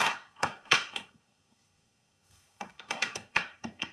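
AA batteries being pushed into the plastic battery compartment of a Cat Mate Elite microchip cat flap: sharp plastic clicks and clacks, a few in the first second or so, then a pause, then a quicker run of clicks near the end.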